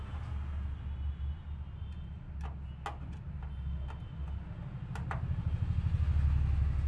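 Steady low hum with about six sharp metallic clicks in the middle, as a nut driver turns a nut on a copier's pickup-unit frame.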